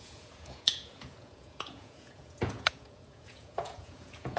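About six sharp, irregularly spaced clicks and taps of kitchen utensils against dishes.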